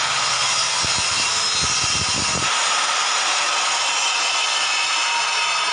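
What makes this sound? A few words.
circular saw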